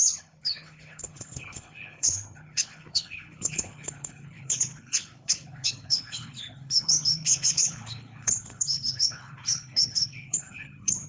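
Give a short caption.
Male kolibri ninja (Van Hasselt's sunbird) singing a rapid, continuous chatter of high, thin chirps and short whistles.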